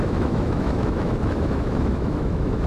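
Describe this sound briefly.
Honda CBR650F's inline-four engine at highway speed, its note rising slowly as the bike pulls, under constant wind rush on the microphone.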